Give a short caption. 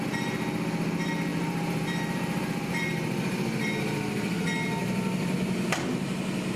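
Amtrak diesel-electric locomotive running at low speed.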